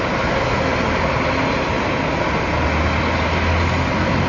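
Steady rumble of road vehicles with a low engine hum, the hum swelling briefly about three seconds in.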